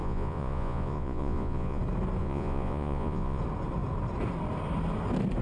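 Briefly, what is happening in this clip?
Steady engine and road noise inside a moving car, as picked up by a dashcam.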